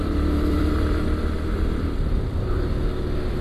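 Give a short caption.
Motorcycle engine running at a steady cruise while riding, with a constant low drone and a rush of wind and road noise over it.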